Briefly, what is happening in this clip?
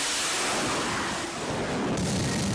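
F-35B jet engine with a whine rising in pitch as it spools up.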